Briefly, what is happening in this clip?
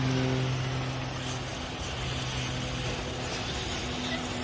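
Roll-off truck reversing slowly with its diesel engine running, the engine hum swelling and easing.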